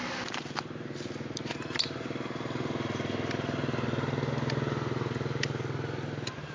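A motor vehicle engine, likely a motorcycle, passing: a steady low drone that swells to its loudest about four and a half seconds in and fades away near the end. A few sharp clicks sound over it, the loudest about one and a half seconds in.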